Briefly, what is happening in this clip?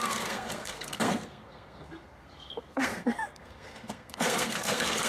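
Battery-powered ride-on toy jeep driving on asphalt: its small electric motors whine, sliding in pitch as it changes speed, over a clicking rattle from the hard plastic wheels.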